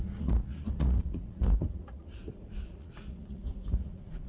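Camera handling and footsteps as the person moves around: a few loud thumps in the first two seconds, then light rustling and small clicks, over a steady low hum.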